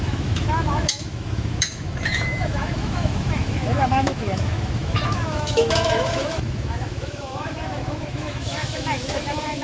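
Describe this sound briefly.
Busy street-market ambience: several people talking over one another.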